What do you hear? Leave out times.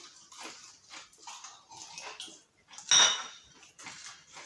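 Eating at speed from ceramic plates: fingers scraping and picking fried potato fries off the plates, with small clicks and mouth noises.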